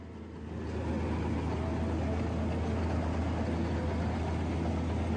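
Combine harvester running while cutting wheat: a steady low engine hum under a dense rushing rattle of the cutter and threshing, growing louder about half a second in.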